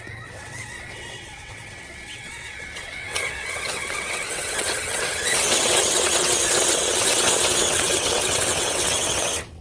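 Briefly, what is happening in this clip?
Electric motor and gearbox of a 1/18 scale RocHobby Unimog RC crawler giving a high, thin whine that rises and falls with the throttle as it climbs over rock and loose stones.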